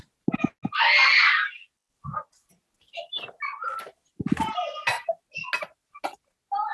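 Scattered, chopped-up fragments of voices and small clicks coming through a video-call connection, with a short breathy hiss about half a second in.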